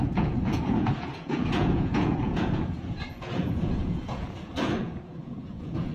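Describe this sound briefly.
Heavy trailer truck rolling aboard a ferry.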